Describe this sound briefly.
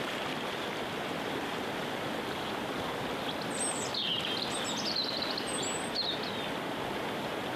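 Steady rushing noise like running water.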